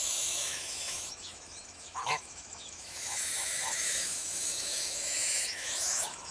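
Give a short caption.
Domestic geese hissing in two long breathy bursts.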